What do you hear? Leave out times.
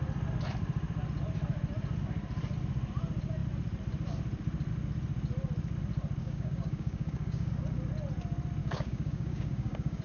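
Indistinct voices of people talking over a steady low rumble.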